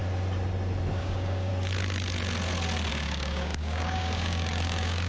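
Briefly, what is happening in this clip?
Rayco RG50 stump grinder's engine running steadily under load while its toothed cutter wheel grinds through a stump.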